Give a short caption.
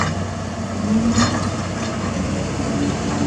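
Heavy diesel engines of a Komatsu PC200 hydraulic excavator and dump trucks running steadily.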